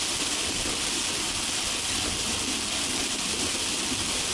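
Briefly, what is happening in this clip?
Heavy rain on a moving car, mixed with the car's road and engine noise: a steady, even hiss with a low rumble underneath.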